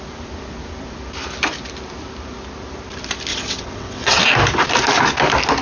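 Clear plastic packaging and a small zip bag crinkling and rustling as they are handled, a few faint rustles at first, then loud crackling for about two seconds near the end.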